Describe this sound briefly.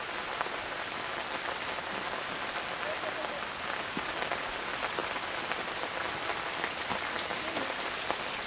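Steady rain falling, with many individual drops landing as sharp ticks among the constant hiss.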